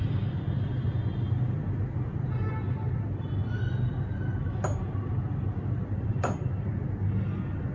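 A steady low hum and rumble, with two sharp metallic clicks about five and nearly six and a half seconds in as a tin can knocks against the rim of a stainless steel bowl.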